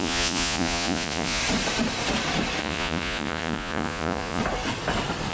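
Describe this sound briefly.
Steam locomotive working.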